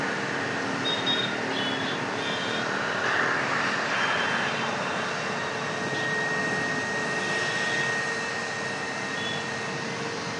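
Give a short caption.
An Airbus A320neo taxiing, its CFM LEAP-1A turbofans at low thrust: a steady engine rush.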